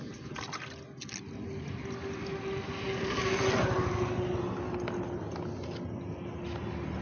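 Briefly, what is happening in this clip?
Engine hum, a single steady tone that sinks slightly in pitch.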